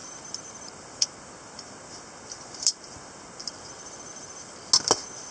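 Sharp metallic clicks from an Italian stiletto automatic knife being worked by hand: a light click, a loud snap about two and a half seconds in, then two quick clicks close together near the end.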